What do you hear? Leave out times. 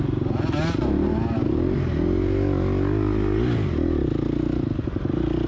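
Gas Gas EX250F dirt bike's 250cc four-stroke single-cylinder engine at race pace, its pitch rising and falling continuously with throttle and gear changes through the trail.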